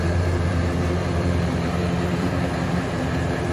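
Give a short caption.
John Deere 2025R compact tractor's three-cylinder diesel engine running under load, driving a Frontier GM1072 finish mower through tall grass.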